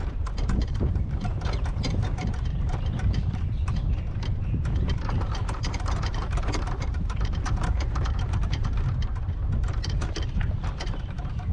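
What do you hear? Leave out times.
Wind rumbling on the microphone, with a dense run of irregular clicks and rattles from the camera as it moves over the fairway.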